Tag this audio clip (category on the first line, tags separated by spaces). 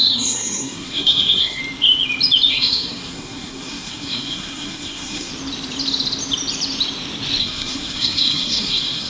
Soundscapes > Nature
natural-soundscape nature sound-installation soundscape raspberry-pi modified-soundscape Dendrophone field-recording alice-holt-forest artistic-intervention data-to-sound phenological-recording weather-data